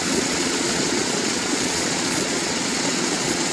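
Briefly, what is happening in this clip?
Small mountain-creek cascade rushing and splashing over boulders into a pool: a steady rush of falling water.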